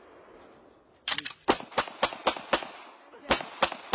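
Handgun fired in quick succession, starting about a second in: about six shots roughly a quarter second apart, a short pause, then three or four more, each with a short echo.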